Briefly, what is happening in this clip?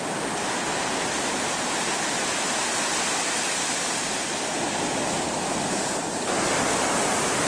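Ocean surf breaking and washing ashore: a steady, dense rush of waves, changing abruptly in tone a few times.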